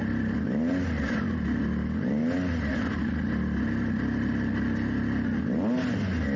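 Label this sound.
motorcycle engine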